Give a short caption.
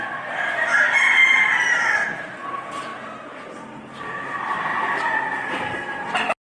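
Gamecocks crowing, several long calls one after another.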